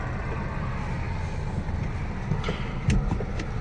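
Low, steady rumble of a car heard from inside the cabin, with a short knock about three seconds in.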